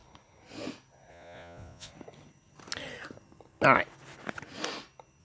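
Mostly soft, low speech and breath sounds, with a few faint light clicks and a single louder word about three and a half seconds in.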